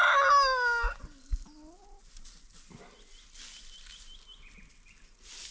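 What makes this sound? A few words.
chicken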